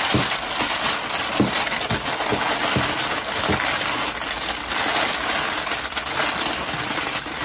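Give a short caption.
White packing paper rustling and crinkling as it is unwrapped by hand.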